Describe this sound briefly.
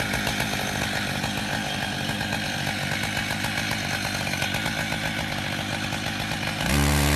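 Stihl MS880 two-stroke chainsaw, mounted on a chainsaw mill, ripping a slab along a wide willow log.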